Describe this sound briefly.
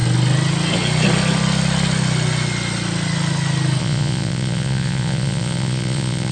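Yamaha Vega Force single-cylinder four-stroke motorcycle engine running after a top-end rebuild.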